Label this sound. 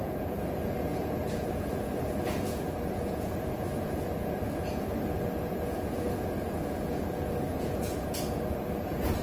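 mechanical drone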